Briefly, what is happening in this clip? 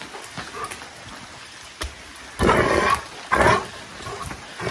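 Maremma sheepdog growling and barking in play, in several short rough outbursts.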